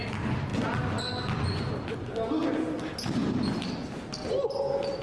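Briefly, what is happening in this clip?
Live sound of an indoor basketball game: the ball bouncing on the hardwood court, sneakers squeaking in short high chirps, and players' voices calling out, all echoing in a large gym.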